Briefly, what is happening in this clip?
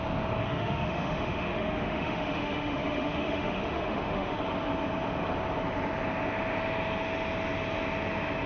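Boeing 777-200ER's two Rolls-Royce Trent 895 turbofans at climb thrust just after takeoff.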